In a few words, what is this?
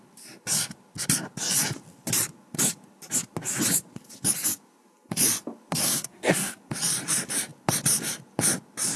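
pen strokes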